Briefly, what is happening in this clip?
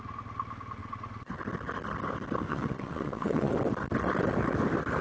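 BMW R1200GS boxer-twin engine running under way, its pitch rising and falling with the throttle.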